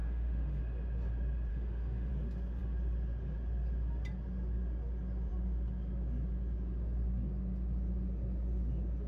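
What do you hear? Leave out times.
Taipei Metro C371 train heard from inside the car as it brakes into a station and stops.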